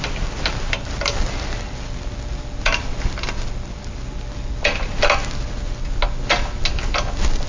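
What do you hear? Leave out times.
Irregular sharp metallic clicks and ticks, some in quick clusters, as a hand-operated jack press pushes a steel wastegate bushing into a cast turbocharger turbine housing.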